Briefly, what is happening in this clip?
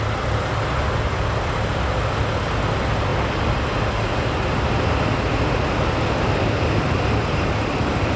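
JR Central KiHa 85 series diesel railcars idling at a standstill, with a steady low drone from their Cummins diesel engines.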